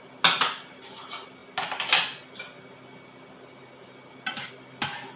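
Metal kitchen utensil clinking and scraping against a small metal bowl, in about five short clatters that come in two groups.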